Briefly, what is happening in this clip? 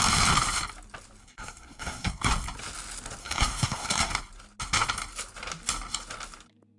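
Close-microphone eating noises.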